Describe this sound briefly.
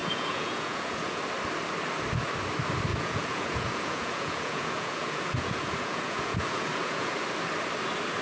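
Steady background hiss of an open microphone, with a faint hum near 1 kHz and several soft, short low knocks scattered through.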